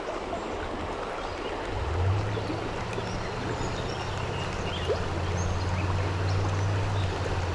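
Creek water flowing and rippling steadily through a shallow riffle. A low steady hum comes in underneath about two seconds in.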